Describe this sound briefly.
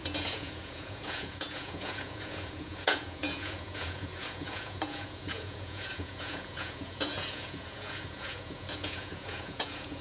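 Sandge, sun-dried lentil dumplings, frying in oil in a stainless-steel kadhai: a steady sizzle, with a steel slotted spoon scraping and clinking against the pan again and again as they are stirred.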